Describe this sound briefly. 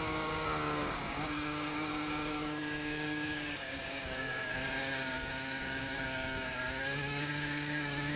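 ATV engine running steadily under way.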